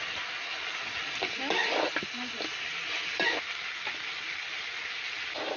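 Food sizzling steadily as it cooks, with a few sharp clicks and scrapes of it being handled.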